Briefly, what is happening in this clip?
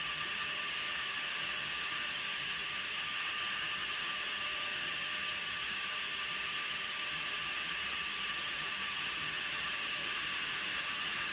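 Freewing 70 mm electric ducted fan with an inrunner motor, heard from a camera mounted on the model F-16 in flight: a steady high whine over a loud rush of air.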